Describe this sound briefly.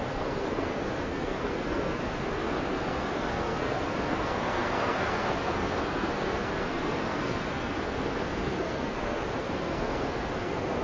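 Storm waves and wind on a ship ploughing through heavy seas, heard from inside the wheelhouse.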